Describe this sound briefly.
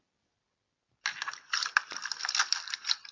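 Hands squeezing and pressing slime, some of it packed with foam beads, giving crunchy crackling and popping.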